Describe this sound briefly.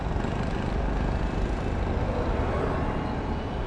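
Kawasaki ZX-10R's inline-four engine idling steadily, with street traffic noise around it.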